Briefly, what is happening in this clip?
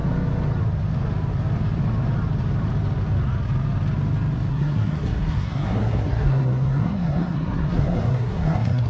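Kawasaki Teryx side-by-side's V-twin engine running steadily under load as it crawls a rocky trail, picked up close by a hood-mounted camera.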